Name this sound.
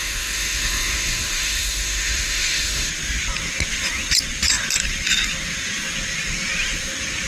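ferro rod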